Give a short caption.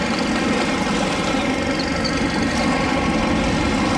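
An engine running steadily, a constant drone that does not change.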